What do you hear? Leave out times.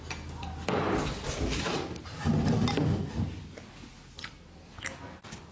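Dishes and utensils clinking and clattering on a dining table, with scattered taps and small knocks of bowls, chopsticks and a plastic container being handled and cleared away.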